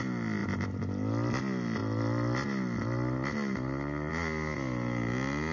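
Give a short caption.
Motorcycle engine revving through an aftermarket OBR exhaust, its pitch rising and falling again and again as the throttle is opened and closed.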